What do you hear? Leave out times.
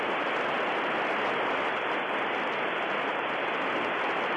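Loud, steady FM receiver hiss from an Icom IC-746PRO transceiver tuned to the International Space Station's 2-metre FM downlink. It is open-squelch static with no signal on the frequency, heard between transmissions from the station.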